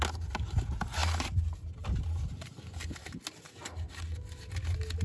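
Hands opening a small cardboard toy box and pulling a diecast metal toy tanker truck out of its plastic tray: irregular rustling and clicking of cardboard and plastic packaging.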